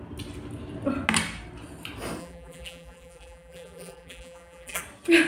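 Eating by hand from stainless-steel plates: fingers scraping and mixing food against the metal, with a few light clinks and scrapes. A brief voice near the end.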